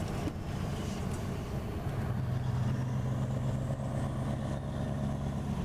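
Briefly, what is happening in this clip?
Scania V8 truck engine with a side-pipe exhaust, heard from inside the cab while driving. It runs with a steady deep drone.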